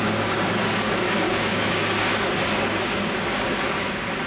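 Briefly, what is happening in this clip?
Airbus A400M's four turboprop engines with eight-bladed propellers as the aircraft flies low overhead.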